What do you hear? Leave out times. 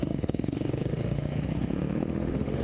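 Dirt bike engine running under way, its pitch rising and falling over and over as the throttle is opened and closed.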